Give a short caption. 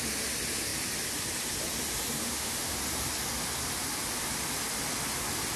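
Artificial waterfall pouring over rock into a pond: a steady rush of falling water.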